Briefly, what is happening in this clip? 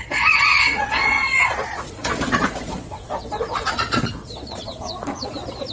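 Ayam kampung (Indonesian village chickens).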